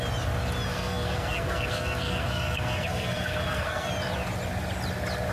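Birds chirping: a run of short, quick falling notes, several a second, densest in the middle, over a steady low rumble.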